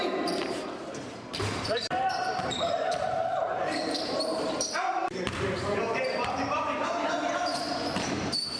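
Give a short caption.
Basketballs bouncing on a gym floor, with indistinct voices of players and spectators throughout, echoing in the gymnasium.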